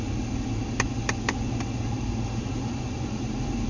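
A car engine running at a crawl in slow traffic, heard from inside the cabin as a steady low hum, with a handful of sharp irregular clicks in the first two seconds.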